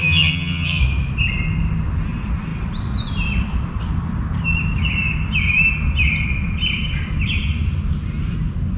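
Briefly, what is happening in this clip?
Several songbirds chirping and singing on and off, short whistled notes from more than one bird, over a low steady rumble.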